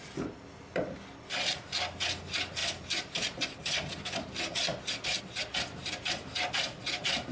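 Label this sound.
wood rubbing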